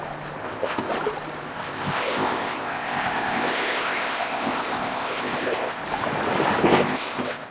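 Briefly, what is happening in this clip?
Small waves washing onto a sandy beach.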